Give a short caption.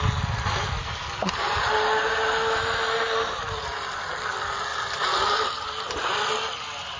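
Motor of a small radio-controlled speedboat whining steadily as it runs across the water.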